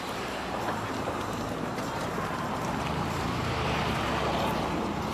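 A crowd walking in procession, footsteps on gravel, under the low steady hum of a vehicle engine running close by that grows louder past the middle.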